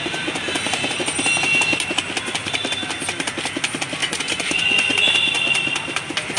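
Cut fruit and spice mix shaken hard in a closed plastic jar: a quick, even rattle of several shakes a second, with street traffic noise under it.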